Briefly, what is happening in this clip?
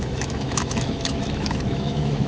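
Vehicle driving on a rough dirt road: a steady low engine hum with scattered knocks and rattles.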